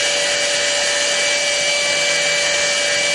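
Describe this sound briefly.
Power grinder running steadily with a constant whine while it grinds the steel of a screw-in arrow field point.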